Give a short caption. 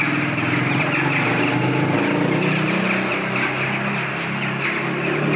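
A large flock of birds calling together in a dense, continuous chatter as they gather at dusk before roosting.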